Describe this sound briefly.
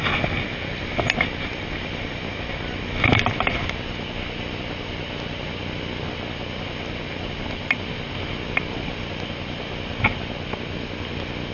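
Steady rush of a shallow, rocky stream, with scattered sharp clicks and knocks.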